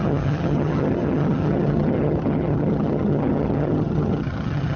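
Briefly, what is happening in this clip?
Ford farm tractor's diesel engine running steadily while towing a loaded boat trailer.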